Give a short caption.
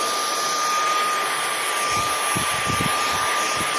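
Stick vacuum cleaner running steadily with a high whine over the rush of air as its nozzle is worked along a skirting board and over a sofa, with brief low knocks here and there as it bumps and is handled.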